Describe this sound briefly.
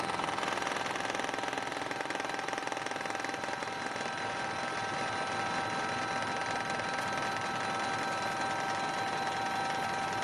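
Helicopter turbine and rotor noise heard inside the cockpit in steady flight: a loud, even rumble with constant high whining tones from the engines and gearbox.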